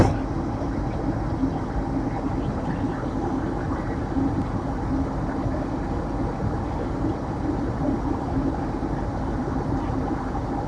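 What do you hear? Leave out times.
Steady cabin noise of a Boeing 767 airliner in flight: the even drone of its jet engines and rushing air.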